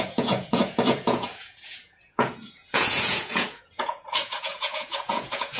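Metal tools scraping quickly against a gas stove burner's metal mixing tube, clearing packed dirt and carbon: fast repeated scrapes with a flat steel scale, a short pause and a click, a brief loud rush of noise near the middle, then more rapid scraping with a screwdriver worked inside the tube, with a light metallic ring.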